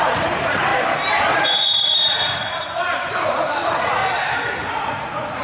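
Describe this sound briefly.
Indoor basketball game: the ball bouncing, short high sneaker squeaks on the hardwood floor, and indistinct voices of players and spectators echoing in the gym.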